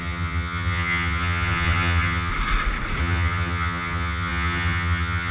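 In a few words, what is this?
skis on snow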